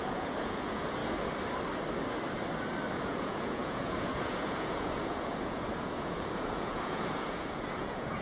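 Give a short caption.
Waves washing onto a sandy beach, a steady rush of surf.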